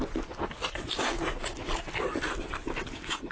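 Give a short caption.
Close-miked eating of steamed chicken: wet chewing and lip-smacking in irregular bursts, with the soft tearing of chicken skin and meat pulled apart by gloved hands.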